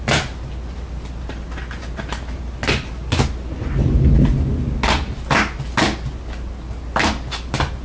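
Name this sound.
handling clicks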